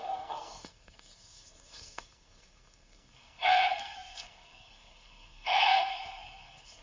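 Two short, harsh deer barks from a children's sound book's button, played through its small speaker, about two seconds apart. A recorded bee buzz from the same book cuts off about a second in, and light page-turning rustles follow.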